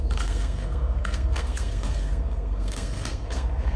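About half a dozen sharp, crisp crunches, spread unevenly, from raw bilimbi (belimbing wuluh) fruit with coarse salt being bitten and chewed.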